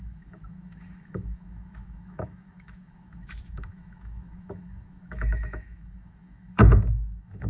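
Scattered knocks and clicks as a freshly caught bluefish and gear are handled on a kayak. There is a short rattle about five seconds in and a loud thump about six and a half seconds in.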